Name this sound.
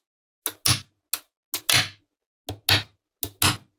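magnetic balls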